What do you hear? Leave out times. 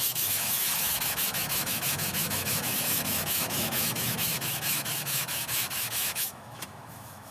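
Sanding block rubbed rapidly back and forth over a cured Bondo body-filler patch on a golf cart's metal panel, wet sanding under running water: a fast, even rasping.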